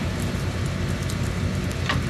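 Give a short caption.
Light rain pattering as scattered small ticks on the truck and its surroundings.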